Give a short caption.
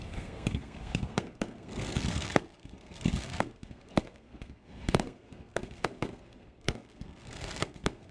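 Aerial fireworks shells bursting overhead: a long run of sharp bangs, sometimes several close together, with a haze of rumble and noise between them.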